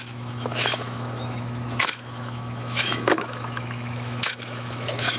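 A metal shovel scraping into a pile of loose, dry soil and tossing it onto wooden boards, about one short scrape a second, over a steady low hum.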